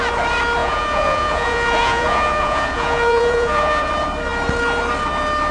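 Fire truck siren sounding a two-tone alternating pattern, switching between two pitches about every two-thirds of a second, with quick up-and-down sweeps over it. A low steady rumble sits underneath.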